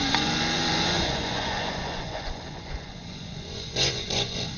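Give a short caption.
Dirt bike engine heard from on board, revving up and backing off over and over as the rider accelerates, shifts and slows through the turns of an off-road course.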